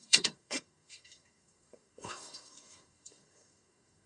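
A sheet of graph paper rustling as it is handled and pressed flat by hand: a few short, crisp rustles in the first second, then a softer rustle a little after two seconds in.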